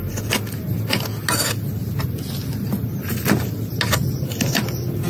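Large kitchen knife chopping through pieces of tilapia on a wooden cutting board: six sharp chops, irregularly spaced.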